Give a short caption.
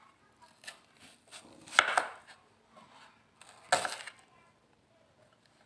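Cleaver striking a wooden cutting board as garlic cloves are smashed with the flat of the blade and a shallot is sliced. The knocks come singly or in short clusters, spaced irregularly with pauses between.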